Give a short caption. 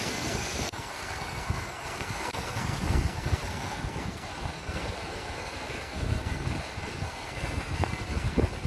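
Fountain jets and cascades splashing into the pool, a steady rush of water.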